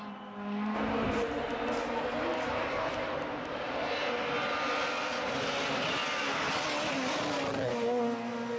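Rally car engine at high revs passing close at speed, with heavy tyre and road noise. Near the end the engine pitch falls and rises again as it lifts off and accelerates.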